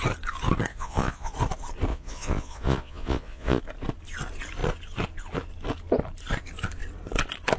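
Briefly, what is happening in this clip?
Ice cubes crunched and chewed between the teeth, close to the microphone: a dense, unbroken run of sharp cracking crunches.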